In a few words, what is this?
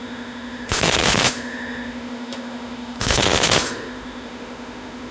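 welder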